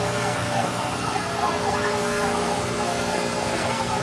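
Fire truck siren sounding a fast yelp, its pitch sweeping up and down a few times a second over a steady drone.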